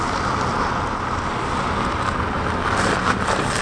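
Range Rover L405 engine running low and steady as the SUV creeps down a steep sandstone slope, with a steady rush of wind on the microphone over it.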